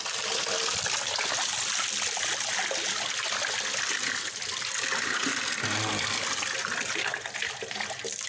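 Water gushing from an outdoor tap in a strong, steady flow, splashing on a hand and the concrete floor below; it turns briefly quieter near the end.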